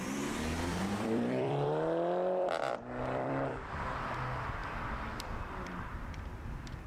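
Audi A4 B8 with its muffler and resonators deleted, accelerating hard away with the exhaust revving up in pitch. There is a short break with a crack about two and a half seconds in, then it pulls again briefly and fades as the car gets farther away.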